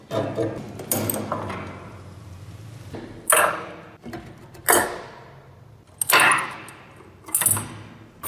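Rusty metal blowtorch parts knocking and clinking as they are handled and set down on a wooden table: a string of short sharp knocks, roughly one every second or so, each ringing briefly. A scratchy rasping starts near the end.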